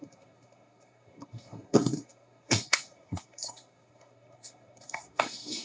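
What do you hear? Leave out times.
Clicks and clacks of a graded card's hard plastic slab being handled and picked up.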